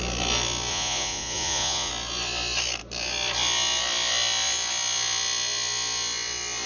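Baldor bench grinder running with a plastic wheel center cap pressed against its grinding wheel, giving a loud steady grinding hiss as the cap's inside lip is shaved down. The hiss stops for a moment about two and a half seconds in as the cap is lifted off, then resumes over the motor's hum.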